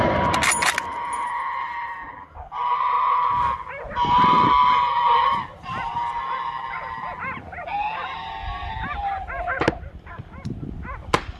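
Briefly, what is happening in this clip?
Hunting dogs baying and yelping on the chase.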